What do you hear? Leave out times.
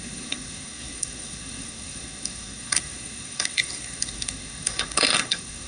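Hard plastic lipstick tubes being handled and uncapped: a few scattered light clicks.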